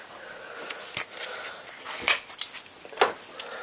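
Hands handling small aluminum RC stub axles in their foam-lined packaging: faint rustling with a few sharp clicks, the loudest about two seconds in.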